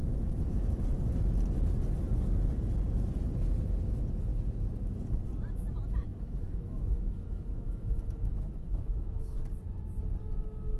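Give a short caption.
Airbus A320 cabin noise during touchdown and landing roll: a loud, steady rumble of the airframe and IAE V2500 turbofans with a faint steady whine.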